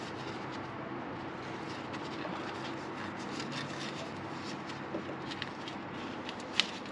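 Scattered light clicks and taps of hand tools and small parts being handled during work on a car, one sharper click near the end, over a steady background hum.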